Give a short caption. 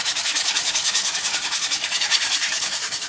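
Hand sanding of a wooden knife handle with 120-grit sandpaper: quick, even back-and-forth scratching strokes, smoothing and rounding the handle. A few light scrapes first.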